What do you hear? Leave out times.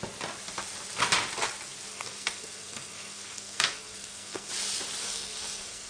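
Beef fillet searing in melting butter in a frying pan, sizzling steadily.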